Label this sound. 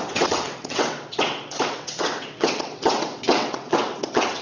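clapping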